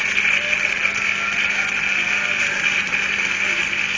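Steady hiss with a low steady hum, and faint, indistinct sound of a television programme beneath it.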